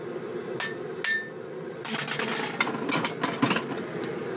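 Hand hammer forging a knife blade on an anvil: two sharp, ringing blows about half a second apart, then about two seconds in a quick flurry of lighter metallic clinks and a few scattered taps.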